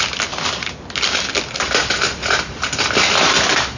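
Clear plastic strip packets of diamond painting drills crinkling as they are handled, with a short lull about a second in.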